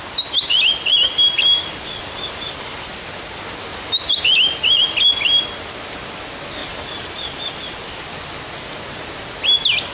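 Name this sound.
bird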